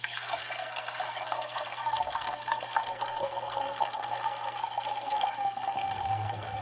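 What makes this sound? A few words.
toy coffee maker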